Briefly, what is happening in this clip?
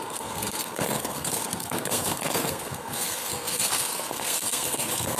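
Wrapped Eclairs toffees being pushed and slid around a tabletop by hand, their shiny twisted wrappers crinkling and the sweets clicking against each other in irregular bursts.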